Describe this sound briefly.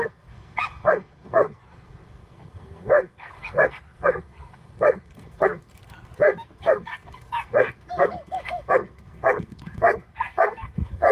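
A dog barking over and over while running an agility course.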